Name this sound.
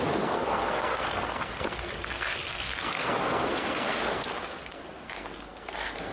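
ocean waves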